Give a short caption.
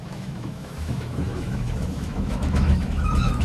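A 1969 Otis two-speed AC overhead traction elevator car travelling.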